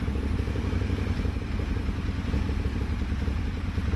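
A motorcycle V-twin engine, with horizontal and vertical cylinders, idling with a stumbling misfire. The misfire is on the horizontal cylinder, and the oscilloscope trace shows it is a combustion failure from a bad spark plug, not a bad coil.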